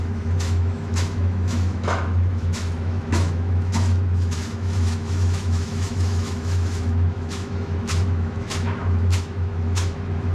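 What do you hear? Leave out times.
Steady low hum of kitchen machinery.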